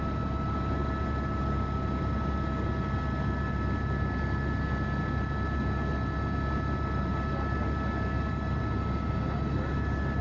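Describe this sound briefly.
Helicopter in flight heard from inside the cabin: a loud, steady turbine whine made of several fixed high tones over a dense low drone of the rotor and engine.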